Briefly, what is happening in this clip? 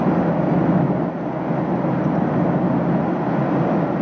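Steady cabin noise of a Boeing 737-800 airliner in flight: an even rush of airflow with the hum of its engines, unchanging throughout.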